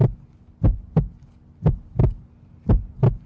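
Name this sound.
heartbeat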